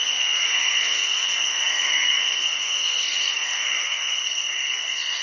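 Night insects, crickets, calling in a steady chorus, with a softer pulsing call repeating a little more than once a second.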